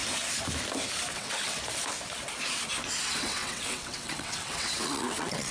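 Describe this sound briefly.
Pug puppies playing with an adult pug: faint dog sounds and scuffling.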